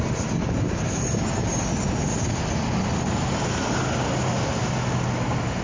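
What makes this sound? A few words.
traffic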